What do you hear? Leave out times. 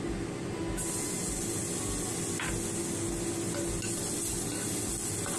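Minced garlic sizzling in hot oil in a frying pan while a spatula stirs and scrapes it, with a few sharp taps of the spatula on the pan.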